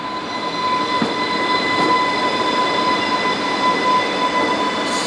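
Class 484 electric train, converted ex-London Underground D-stock, pulling into the platform, with a steady high whine over the rumble of its wheels that grows slightly louder as it comes closer.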